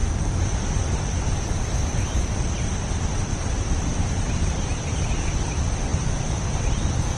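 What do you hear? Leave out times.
Steady high-pitched drone of insects in summer vegetation, with a low rumble underneath and a few faint, brief chirps now and then.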